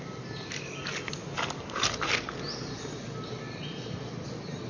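Outdoor ambience with birds chirping faintly, and a cluster of short crackles and scuffs in the middle, the loudest about two seconds in.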